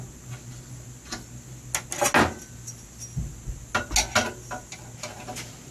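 Light metallic clicks and taps from hands working clamps and a metal ruler against an aluminium 3D-printer frame, with one sharp click about two seconds in and a quick run of ticks around four seconds. A faint low hum runs underneath.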